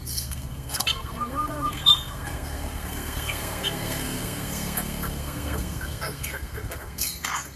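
Javan myna giving short chirps and calls, with a sharper one about two seconds in and a few more near the end, over the steady low hum of a motorcycle engine running close by.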